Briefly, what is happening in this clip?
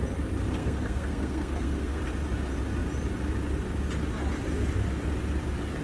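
Safari game-drive vehicle's engine running with a steady low rumble.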